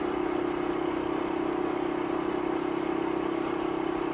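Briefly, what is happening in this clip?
Honda Super Cub 50 (AA01, carburetted) 49 cc air-cooled four-stroke single-cylinder engine and exhaust running at an even pitch while the bike cruises at a steady speed.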